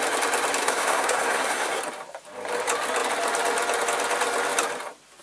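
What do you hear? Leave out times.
Domestic electric sewing machine stitching at a steady speed, the needle ticking rapidly.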